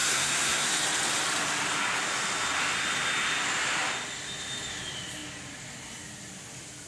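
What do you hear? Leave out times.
Commercial toilet with a chrome flushometer valve flushing.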